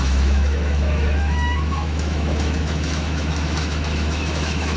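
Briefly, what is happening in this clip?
Diesel engines of heavy construction machinery running: a steady deep drone with mechanical noise over it.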